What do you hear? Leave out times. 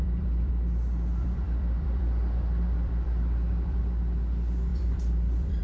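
Steady, loud low rumble of a Toronto Rocket subway train running at speed, heard from inside the car, with a faint steady high whine over it.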